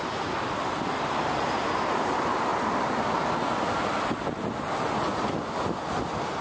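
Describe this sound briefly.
Steady traffic noise of cars driving along a city street.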